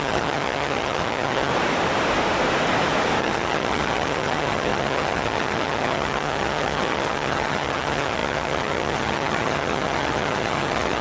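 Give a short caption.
Rushing whitewater of a swollen creek pouring over a low dam and churning through rocky rapids.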